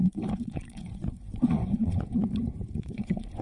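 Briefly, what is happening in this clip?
Muffled underwater noise heard through an action camera's waterproof housing: water rushing and gurgling as the diver swims and moves, with a few sharp knocks.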